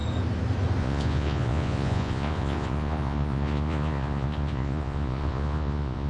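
A motor vehicle's engine running steadily at a low pitch, with parking-lot traffic noise around it.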